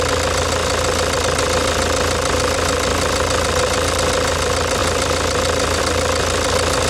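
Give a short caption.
2009 Toyota Hilux diesel engine running just after a start, with a loud, irregular knock and misfire. The knock comes from a stuck fuel injector on the fourth cylinder, heard close to that cylinder.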